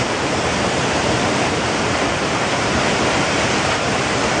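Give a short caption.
A tall waterfall with a drop of about 125 metres, a steady, unbroken rush of falling water that stays at the same level throughout.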